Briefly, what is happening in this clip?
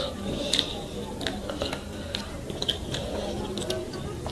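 Eating by hand: fingers mixing rice with fish curry on the plates and picking at fish, giving many small irregular clicks and taps.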